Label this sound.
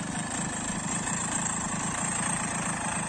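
tiller engine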